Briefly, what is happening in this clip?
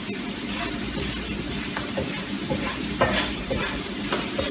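Onions sizzling in frying oil in a pan, being browned as the base for a gravy. A spoon stirs and scrapes across the pan bottom now and then, loosening the browned bits.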